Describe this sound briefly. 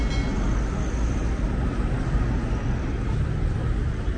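Road traffic driving past on a wide city street: a bus and cars going by close at hand, engines and tyre noise as a steady rumble.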